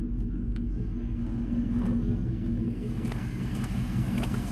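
Chevrolet Tahoe's V8 idling steadily, with a few footsteps on gravel. From about three seconds in, a rushing of air from the newly installed electric cooling fan, just commanded on through the scan tool, grows louder.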